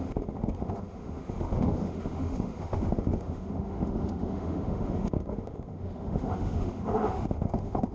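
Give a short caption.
Mountain bike riding along a dirt singletrack.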